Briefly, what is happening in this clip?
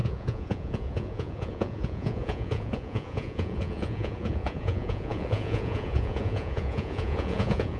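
Wheels of a moving passenger train clattering over rail joints, heard from the open door of a coach, over a steady low rumble. The clicks come thick and uneven, without a pause.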